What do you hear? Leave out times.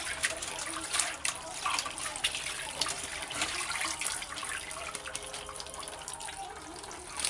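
Water splashing and dripping as soaked raw potato slices are scooped out of a tub with a plastic strainer and left to drain, with scattered small splashes and clicks throughout.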